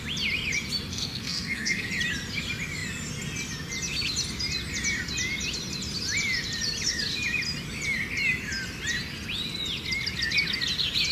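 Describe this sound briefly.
A dense chorus of wild birds chirping and calling over one another, with short fast trills.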